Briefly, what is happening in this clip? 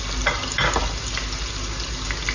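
Chopped onion sizzling and crackling in hot vegetable oil in a pot on a gas hob, as the onions go in to start frying.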